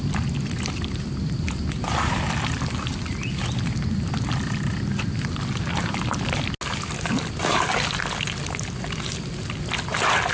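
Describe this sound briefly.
Hands squeezing and kneading a wet mixture of raw fish roe and herbs in a pan.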